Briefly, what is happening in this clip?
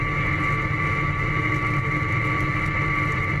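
Tractor running steadily while driving across corn stubble: a low engine rumble under a steady high-pitched whine, unchanging throughout.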